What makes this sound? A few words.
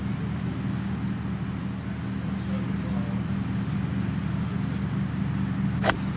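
golf club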